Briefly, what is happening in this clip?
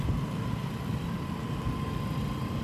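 Motorcycle engine running steadily, with road and wind noise from riding.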